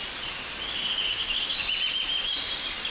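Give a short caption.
Several small birds chirping and twittering in quick short calls throughout, over a faint steady outdoor hiss.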